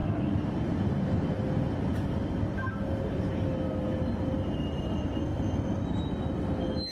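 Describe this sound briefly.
Hastings diesel-electric multiple unit running into the station, its wheels and brakes squealing with a steady high-pitched tone over the rumble of the train.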